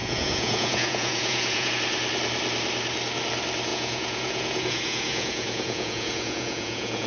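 Bench belt sander running steadily while the edge of a PVC board is ground against the belt, a loud continuous hiss over a low motor hum.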